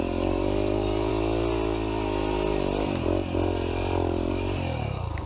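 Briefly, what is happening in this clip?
Off-road motorcycle engine being ridden hard on a dirt trail, its revs rising and falling continually with throttle and gear changes. Occasional knocks and rattles come from the bike over rough ground.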